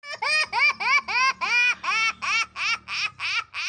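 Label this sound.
laughter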